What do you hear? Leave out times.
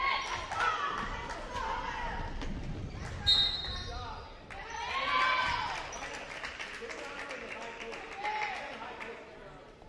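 A basketball dribbling on a hardwood gym floor, with players and spectators shouting in a large hall.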